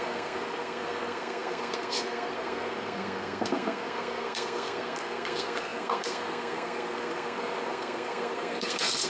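Metal tongs clinking and scraping against a stainless steel pot as pork hocks are put into the hot water, several separate clinks and a louder cluster of clanks near the end, over a steady hiss from the pot.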